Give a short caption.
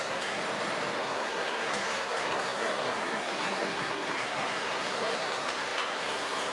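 Steady background din of a car assembly plant floor: an even, hiss-like roar that holds at one level, with a few faint clicks.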